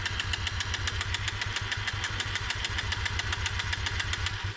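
Kawasaki KLX150's single-cylinder four-stroke engine turning over with an even, rapid beat of about ten pulses a second, stopping abruptly near the end.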